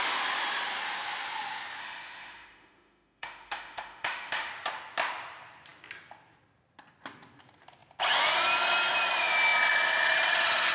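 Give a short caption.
Hand-held electric drill with a marble hole bit, drilling into a marble stair tread.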